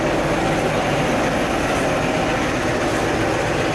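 Soviet-built metro train standing at the platform with its doors open, its onboard equipment running with a steady hum and rumble that carries in the hard-walled station.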